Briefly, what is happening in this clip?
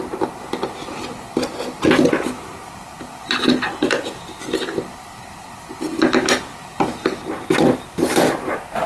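Anker Soundcore Life P2 plastic earbud charging case being handled on a wooden desk: scattered clicks and knocks as its lid is opened and closed and the case is picked up.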